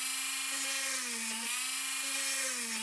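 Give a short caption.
Minicraft mini hand drill with a 1 mm tungsten carbide bit, switched on and running at a steady whine.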